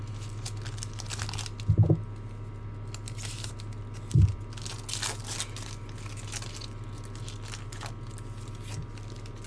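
Foil trading-card pack wrapper being torn open and crinkled by hand, with two dull knocks about two and four and a half seconds in.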